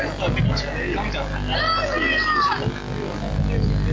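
Indistinct voices of spectators, with a high, drawn-out call or shout a little after the middle.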